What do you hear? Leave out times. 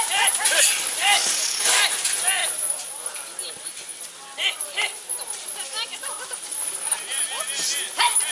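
Background voices of people talking and calling out, too distant to make out, around a ranch-sorting pen.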